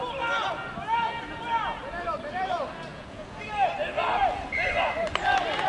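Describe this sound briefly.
Several voices shouting and calling over one another on a rugby pitch during a ruck.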